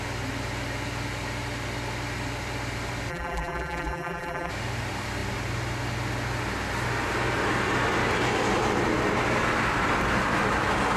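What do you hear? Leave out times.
Steady room noise with a low hum, and road traffic passing outside.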